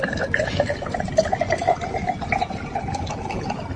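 A thin stream of baijiu trickling and dripping from a bottle into a tall glass graduated cylinder, faint, its pitch climbing slowly as the cylinder fills.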